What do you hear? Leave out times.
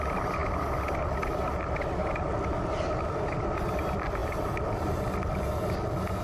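Steady wind buffeting on a bike-mounted camera's microphone while a road bike rolls at about 25–29 km/h, with road noise from the tyres on wet tarmac.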